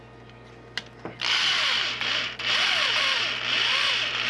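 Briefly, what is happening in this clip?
Electric drill boring out a vent hole to 5/16 inch in the thin metal back plate of a water heater thermostat.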